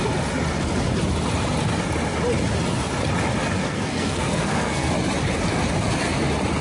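Steady wind noise on the microphone mixed with small river waves lapping at the shore.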